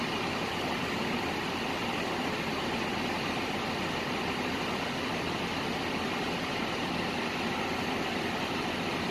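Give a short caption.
Semi truck's diesel engine running steadily, heard from inside the cab.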